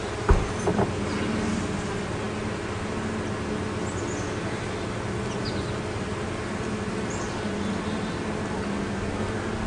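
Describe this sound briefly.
Honeybee colony buzzing steadily from an open hive box full of bees.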